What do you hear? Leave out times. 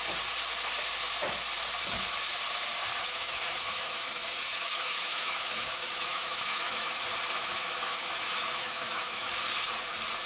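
Diced soup vegetables sizzling steadily as they fry in hot clarified butter in an enamelled cast-iron casserole, being browned. A wooden spatula stirs them through.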